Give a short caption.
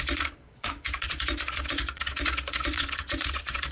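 Keychron K6 mechanical keyboard with stock Gateron Blue clicky switches, stock case and stock stabilizers, typed on at a fast pace: a dense run of key clicks broken by several brief pauses.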